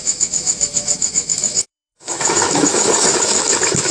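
An aluminium cooking pot handled on the stove, with a few sharp metal clicks over a steady noise that comes in after a brief dropout about two seconds in. A faint high-pitched chirp pulses about six times a second behind it.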